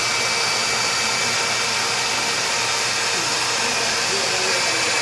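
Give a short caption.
Fused-filament 3D printer running as it prints a plastic part: a steady whirring hiss from its fans, with faint steady high tones over it.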